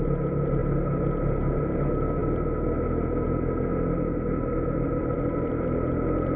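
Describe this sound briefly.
Polaris Sportsman 570 ATV's single-cylinder engine running steadily while riding over a rocky gravel road.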